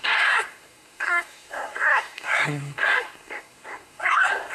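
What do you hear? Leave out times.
One-week-old Yorkshire Terrier puppies squeaking and whimpering as they are handled.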